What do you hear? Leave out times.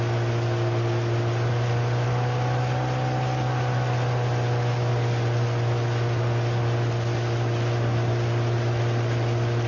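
Motorboat engine running steadily.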